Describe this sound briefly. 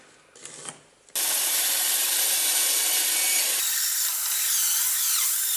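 Small band saw cutting through a block of ash wood, a steady hiss of the blade in the wood, in several cut-together stretches.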